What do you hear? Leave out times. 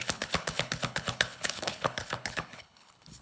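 A tarot deck being shuffled by hand.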